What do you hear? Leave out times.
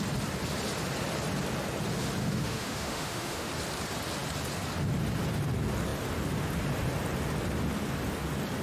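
Steady rain falling, with rolls of distant thunder rumbling underneath.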